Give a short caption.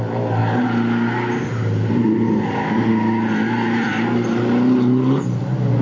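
Mitsubishi Lancer Evo V rally car's turbocharged four-cylinder engine being driven flat out through a tight course.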